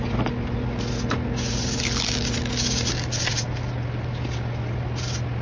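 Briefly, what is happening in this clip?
Small wooden pieces handled on a plywood bench: about half a dozen sharp clicks and taps, spread out.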